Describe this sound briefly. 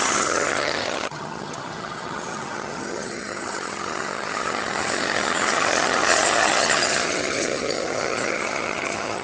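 Pakistani buses driving past on a road, their engines running amid tyre and road noise that rises and falls as each goes by, with a vehicle horn sounding at times.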